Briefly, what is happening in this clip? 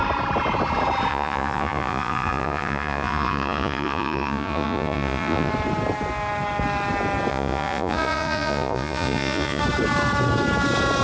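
Fire apparatus sirens approaching.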